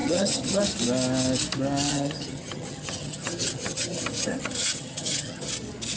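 A thin metal strip is pushed back and forth through the tubes of a car radiator core to clear them. It makes quick, repeated scraping strokes of metal rubbing on metal.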